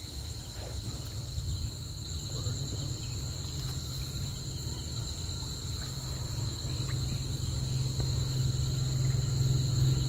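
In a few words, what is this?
insects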